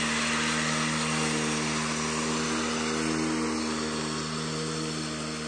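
Lesco walk-behind commercial mower's engine running steadily with the blades engaged, cutting grass. A loud, even drone that holds one pitch throughout, over a hiss from the deck.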